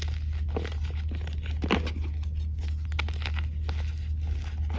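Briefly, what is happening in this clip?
Dry, dusty clay chunks being snapped and crumbled by hand, with scattered small cracks and crunches.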